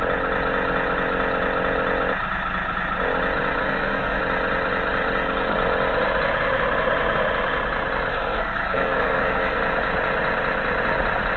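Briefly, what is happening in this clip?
Steady idling engine drone from an RC scale truck's engine-sound module, holding an even pitch.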